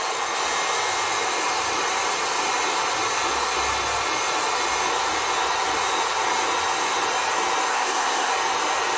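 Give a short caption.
An old hot air gun (heat gun) running steadily on its lowest power setting, blowing hot air to shrink a rubber sleeve.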